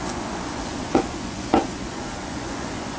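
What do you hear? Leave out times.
Three short light clicks from a chrome mascara tube being handled and stood upright.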